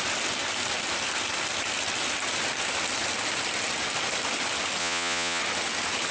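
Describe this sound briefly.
Heavy rain pouring steadily on trees, plants and a yard: an even hiss with scattered small drop ticks.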